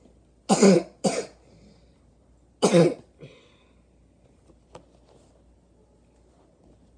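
A person coughing three times: two quick coughs about half a second in, then one more about two seconds later.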